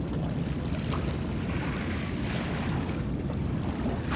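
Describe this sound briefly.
Harbour water lapping against the quay.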